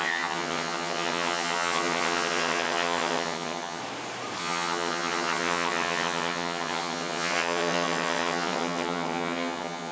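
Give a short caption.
Sea surf.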